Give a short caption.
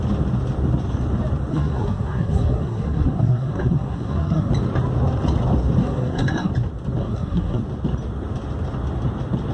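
Interior running noise of an AREX 1000 series electric express train at speed: a steady low rumble of wheels on rail and car-body noise, heard sped up fourfold.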